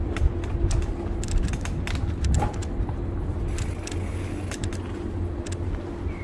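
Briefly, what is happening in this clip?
Mountain bike rolling slowly along a leaf-covered forest trail: irregular clicks and crackles from the tyres on leaves and twigs and from the bike rattling, over a low rumble and a faint steady hum.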